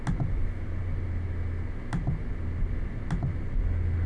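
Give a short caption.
Computer mouse clicks.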